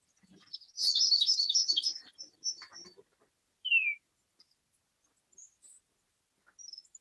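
Songbirds singing: a rapid twittering phrase of high notes about half a second in, then a few short high notes and a single descending whistle about three and a half seconds in, with scattered faint high chirps near the end. A brief sharp sound comes right at the start.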